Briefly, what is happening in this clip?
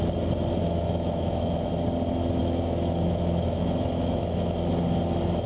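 Cessna 150's four-cylinder engine running at full takeoff power with the propeller turning.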